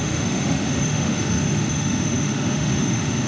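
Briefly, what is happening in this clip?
Handmade turbojet engine running with a steady roar, starting at full power with the afterburner lit.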